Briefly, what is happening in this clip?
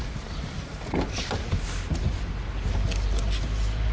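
Rear side door of a 2008 Volkswagen Touran being unlatched and swung open.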